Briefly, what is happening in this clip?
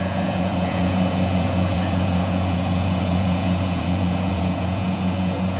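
Kubota DC-70 combine harvester's diesel engine running steadily under load while it harvests rice in soft mud where it has sunk at the rear.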